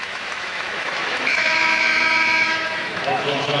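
Arena crowd noise, then a basketball arena horn sounds one steady, multi-tone blast lasting about a second and a half, starting about one and a half seconds in.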